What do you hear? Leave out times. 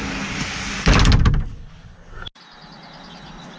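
Exterior doors being opened and shut.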